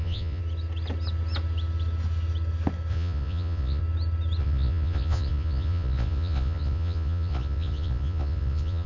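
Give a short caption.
Newly hatched chicks peeping rapidly inside a Hovabator egg incubator, over the incubator's steady low hum.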